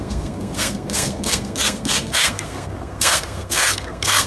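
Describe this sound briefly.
Plastic trigger spray bottle misting houseplants.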